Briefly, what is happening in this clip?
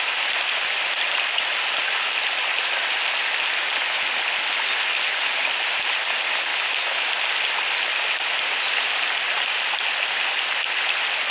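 Steady rain falling, an even hiss with single drops ticking sharply here and there.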